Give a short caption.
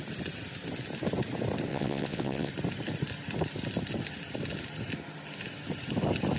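Continuous mechanical rattling and crackling over a steady hiss.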